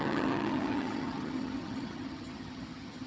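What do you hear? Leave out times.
A passing vehicle.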